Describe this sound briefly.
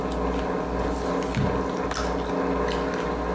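A machine's hum with many tones together. It holds steady.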